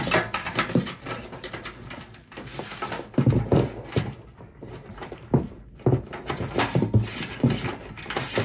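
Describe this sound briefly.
Hands working in the steel chassis of a Dell XPS 8910 desktop: irregular clicks, knocks, scrapes and rattles of metal parts, screws and cables being handled and pulled out.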